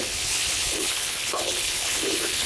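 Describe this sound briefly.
Chopped duck pieces frying in a hot wok of chili-spice paste.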